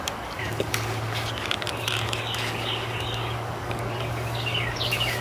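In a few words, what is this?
birds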